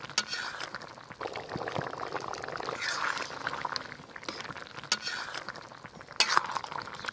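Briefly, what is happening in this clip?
Long metal spatula stirring a simmering fish-and-taro-stem curry in a large metal kadai, scraping through the liquid and striking the pan with a few sharp clinks.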